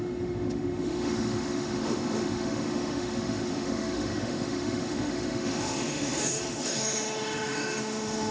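Table-mounted router running with its bearing-guided bit spinning. From about five and a half seconds in, the bit cuts along the edge of a wooden board fed past it with a push block, adding a loud, high-pitched cutting noise. The cutting noise stops abruptly at the end as the board clears the bit.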